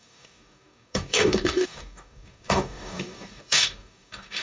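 Stainless-steel pressure cooker lid being set on the pot and locked shut: a run of metal clanks and scrapes starting about a second in, with one sharp, loud clank about a second before the end.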